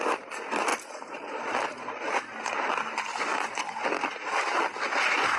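Close-miked chewing of refrozen shaved ice: dense, irregular crunching that grows louder toward the end.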